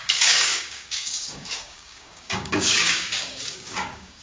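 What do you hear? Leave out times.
Dent-puller stud welder zapping copper washer rings onto a bare steel car body panel.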